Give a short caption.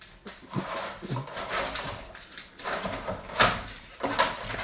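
An English bulldog and a Boston terrier playing at a plastic laundry basket.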